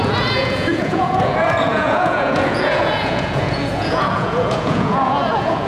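A basketball being dribbled on a gym's hardwood floor, a few scattered bounces under the continuous shouts and chatter of players and spectators in the hall.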